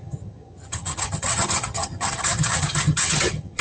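Kitchen knife sawing through the root end of a celery bunch on a wooden cutting board: a rapid run of crisp crunching strokes, several a second, for a couple of seconds. A single sharp knock comes near the end, as the cut finishes.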